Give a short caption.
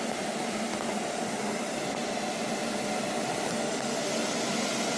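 Geek Ikuku A2 air purifier's fan starting: a short beep from the touch panel.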